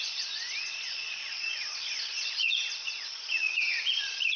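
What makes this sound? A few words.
birds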